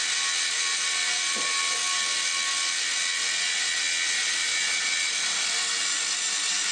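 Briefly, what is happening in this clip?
Angle grinder with a cut-off disc, clamped in a jig, running steadily under load as it cuts through steel plate: a steady whine of several held tones over a grinding hiss, unbroken throughout.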